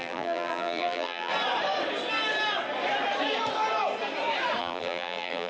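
Spectators chatting: several indistinct voices talking over one another.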